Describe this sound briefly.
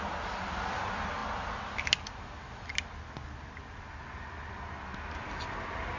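Red-footed tortoise biting and crunching dry tortoise pellets.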